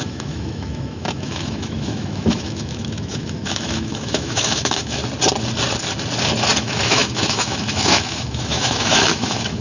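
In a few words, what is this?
bubble wrap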